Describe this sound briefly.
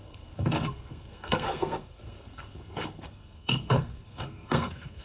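A plastic slotted spatula scraping and knocking against a nonstick frying pan while stirring melting butter and garlic: a string of short irregular scrapes and taps.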